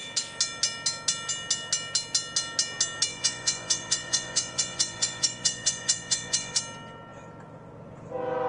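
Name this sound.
train horn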